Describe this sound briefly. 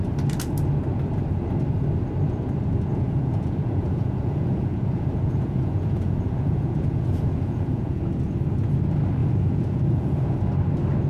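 Passenger railway carriage running at speed, heard from inside: a steady rumble of wheels on track.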